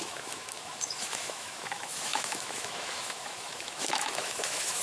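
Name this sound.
fallow deer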